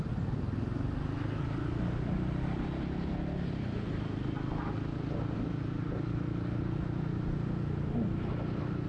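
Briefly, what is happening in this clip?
Yamaha XSR155's single-cylinder engine running under a riding load in city traffic, its pitch rising and falling with the throttle, heard from the rider's helmet with wind and road rumble.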